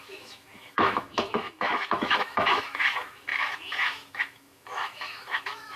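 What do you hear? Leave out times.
Spoon stirring and scraping slime in a plastic bowl.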